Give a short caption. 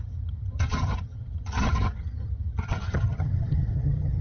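Scattered scrapes and clinks of a long-handled hand tool working rock and gravel.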